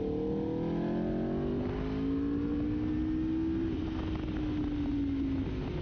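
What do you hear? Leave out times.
Sport motorcycle engine under way, its pitch climbing repeatedly as it accelerates and dropping back as it eases off, over a steady low rush.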